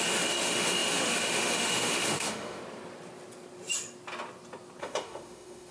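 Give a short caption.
Air conditioner condenser unit running with its compressor pumping the refrigerant down into the condenser, the high-side valve closed and the contactor held in by hand.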